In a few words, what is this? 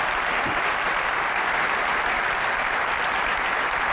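crowd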